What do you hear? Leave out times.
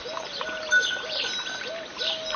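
Goslings peeping continuously, a stream of short high chirps.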